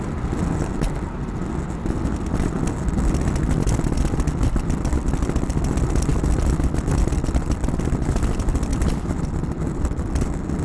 Av du Parc, Montréal, QC, Canada - USA Luggage Bag Drag 2
Recorded as part of the 'Put The Needle On The Record' project by Laurence Colbert in 2019.
Montréal, Québec, Canada, 18 September, 15:39